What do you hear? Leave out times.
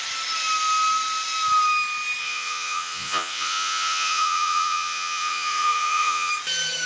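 Compact trim router's motor running with a high, steady whine while its bit cuts along the edges of pine boards, the pitch sagging slightly and recovering as the bit takes wood.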